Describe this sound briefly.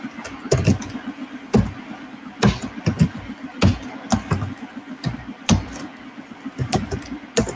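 Computer keyboard being typed on in irregular, unhurried keystrokes with short pauses between bursts, over a steady low hum.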